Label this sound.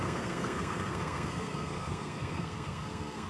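machine hum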